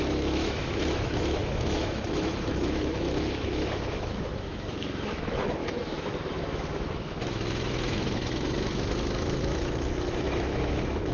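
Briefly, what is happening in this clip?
Pit bike engine running under throttle on a dirt track, with wind rushing over the microphone.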